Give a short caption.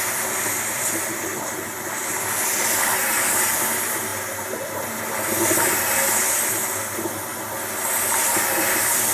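Torgos T35 high-pressure water jetting unit with a 35 cm wide PRO-F nozzle spraying an asphalt surface.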